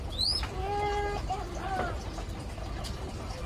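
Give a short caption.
Several birds calling.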